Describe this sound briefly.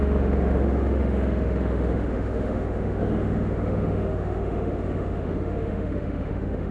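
Honda Africa Twin 1100's parallel-twin engine heard while riding.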